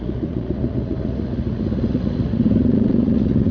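Motorcycle engine running while riding, getting louder about three quarters of the way through as it pulls harder.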